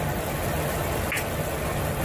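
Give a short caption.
Ground-meat and broth sauce simmering in a frying pan on a gas stove: a steady low bubbling.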